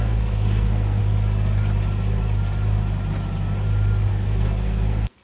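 Farm utility vehicle's engine running steadily at low speed as it drives over a muddy track, cutting off abruptly near the end.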